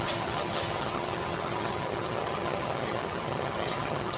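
Steady mechanical hum with a low drone and an even hiss, broken by a few brief, short high hisses.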